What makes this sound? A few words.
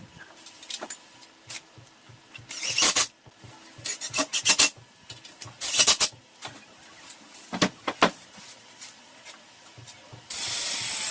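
cordless drill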